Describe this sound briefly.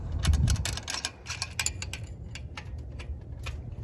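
A 17 mm open-end wrench clinking and ticking against the steel fittings of the intermediate high-pressure fuel pipe as the pipe is loosened. There are many scattered light metallic clicks and short jangling clatters, with a few dull knocks from handling.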